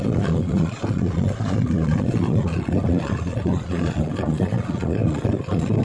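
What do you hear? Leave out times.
Uneven low rumble of wind buffeting the microphone over the noise of a vehicle moving along the road.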